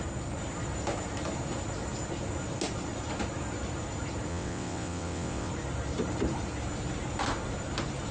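Steady rumble of a commercial kitchen, with about half a dozen sharp knocks and clatters of pots and utensils, the loudest about two and a half seconds in.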